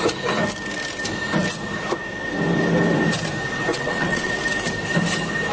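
Automatic wire harness taping and cutting machine running: a steady high motor whine with irregular clicks and knocks from its mechanism.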